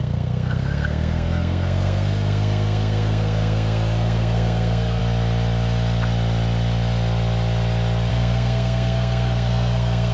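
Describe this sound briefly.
Mahindra Mojo's 295 cc single-cylinder engine revved hard and held high in a stationary burnout, the rear tyre spinning on the asphalt.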